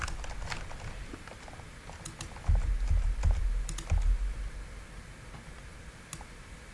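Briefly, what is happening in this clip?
Computer keyboard typing in irregular bursts of clicks, with dull low thumps in three stretches that are the loudest part.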